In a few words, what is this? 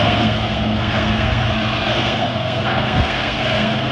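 jet ski engine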